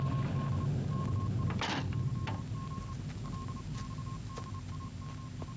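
A steady low hum with a high beeping tone pulsing on and off about three times a second, and one loud sharp crack about one and a half seconds in, followed by a few faint clicks.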